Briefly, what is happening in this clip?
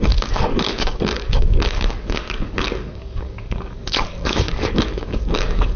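Close-miked chewing of a mouthful of raw basmati rice: a dense run of hard, crackly crunches as the dry grains are ground between the teeth, broken by a few brief pauses.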